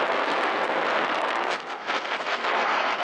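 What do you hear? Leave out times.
Airflow rushing over the camera microphone of a paraglider in flight.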